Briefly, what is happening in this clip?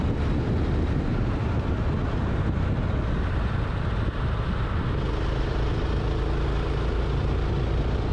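Go-kart engine running steadily at speed, its note shifting a little, with wind buffeting the microphone.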